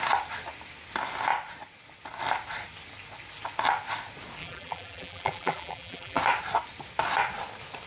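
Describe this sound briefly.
Kitchen knife slicing an onion on a wooden cutting board.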